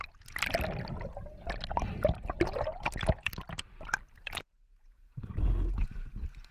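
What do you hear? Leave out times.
Water sloshing, gurgling and splashing around a camera held at the waterline, in irregular surges as it dips under the surface and comes back up.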